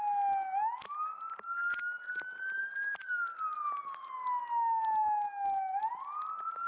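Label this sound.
siren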